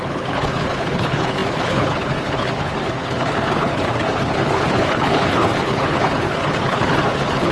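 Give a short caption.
Steady heavy rain in a thunderstorm, pattering on surfaces.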